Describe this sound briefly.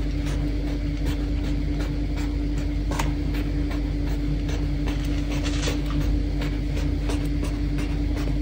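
Wooden toothpick pricking a baked cocoa sponge cake all over.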